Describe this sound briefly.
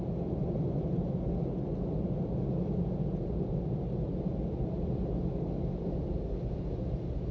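Car wash air dryer blowers running, heard from inside the car as a loud, steady low rumble that eases slightly as the car pulls out of the exit.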